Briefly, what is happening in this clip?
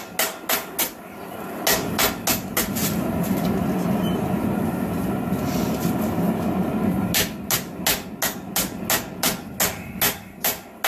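Hand hammer striking a red-hot 80CrV2 steel knife blade on a steel anvil, drawing out the blade.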